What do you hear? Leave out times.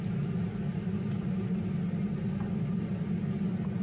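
Steady low hum of a fan or motor.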